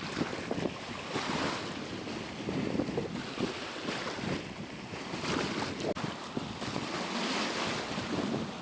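Wind buffeting the microphone over small lake waves washing and lapping at the shore, swelling and easing every couple of seconds.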